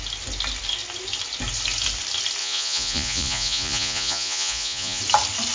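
Chopped garlic sizzling in hot oil in a frying pan, the sizzle growing louder about one and a half seconds in. Near the end a wooden spatula starts stirring, with one sharp tap against the pan.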